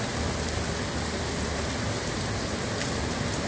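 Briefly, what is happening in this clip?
Heavy summer rain falling steadily.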